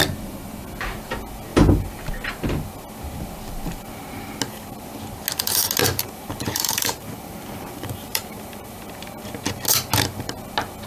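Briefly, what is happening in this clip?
Minolta AL-F 35 mm rangefinder being worked by hand again and again: the film advance lever wound with short ratcheting rasps, and the shutter fired with single sharp clicks, with quiet gaps between.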